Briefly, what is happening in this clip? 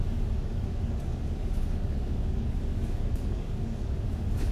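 Steady low rumble of engine and road noise inside a MAN A95 double-decker bus cruising along a highway.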